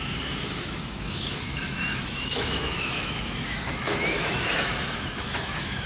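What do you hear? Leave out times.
Electric 1/10-scale Tamiya TT-02 RC touring cars racing: the whine of their electric motors rising and falling in pitch as the cars speed up, slow and pass. Several sharp knocks stand out over it.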